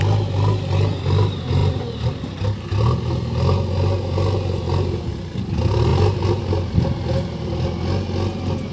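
Diesel engine of a JCB backhoe loader running as it drives with a load of soil in its front bucket, the engine note swelling and dropping in level as it works. A burst of low rumble comes near the end.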